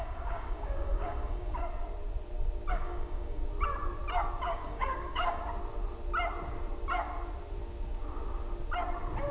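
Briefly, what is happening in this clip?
Beagles baying in a long string of short, repeated cries as they run a rabbit's scent trail.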